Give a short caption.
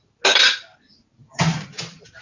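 Cookware and utensils clattering on a stovetop.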